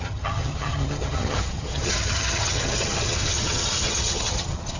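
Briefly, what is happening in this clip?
Dry earthing backfill of charcoal and salt poured in bulk into an earth pit for a lightning arrestor. A few knocks come first.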